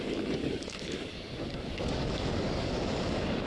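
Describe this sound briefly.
Wind rushing over an action camera's microphone while skiing downhill, with skis hissing over packed snow.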